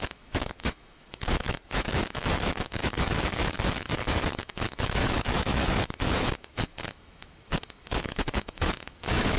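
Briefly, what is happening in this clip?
Loud, harsh static hiss that keeps cutting in and out in rapid, irregular bursts.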